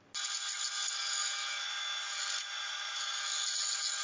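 Bandsaw cutting a small block of dark wood: a steady thin whine from the running blade under a scratchy rasp of cutting that swells and eases. It starts suddenly about a third of a second in.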